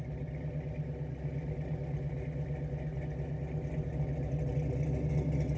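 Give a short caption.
Boss 429 V8 with two Holley four-barrel carburetors idling steadily through large-tube headers and a dual exhaust.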